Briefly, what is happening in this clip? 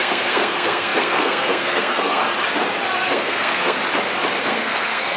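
Automatic plastic-bottle filling and capping line running: a steady, dense clatter of plastic bottles jostling along the stainless-steel conveyor and through the capping machine.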